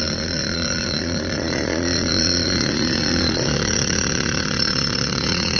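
Power tool cutting out old mortar joints in brick, its sound slowed down by the slow-motion playback into a low, rough drone. The pitch of the drone shifts about three and a half seconds in.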